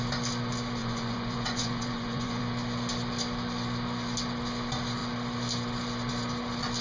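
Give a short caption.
Microwave oven running with a steady low hum while a capacitor burns inside it with green flames, giving scattered sharp crackles and pops.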